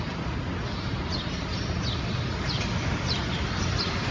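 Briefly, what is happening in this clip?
Outdoor ambience: small birds chirping over and over in short high notes above a steady low background rumble.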